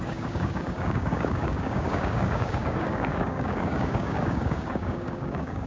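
Wind buffeting the microphone as a dense, low rumble, over small lake waves washing and breaking onto a sandy shore.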